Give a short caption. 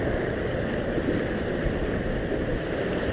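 Sea surf washing and breaking against shoreline rocks, a steady rush of water with wind buffeting the microphone.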